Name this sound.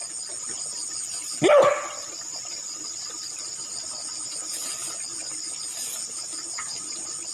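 dog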